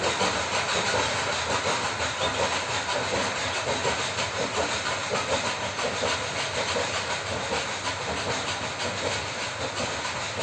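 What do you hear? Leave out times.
Nilgiri Mountain Railway X-class steam locomotive working uphill, pushing its train: steady hissing and working noise that slowly grows fainter as it moves away.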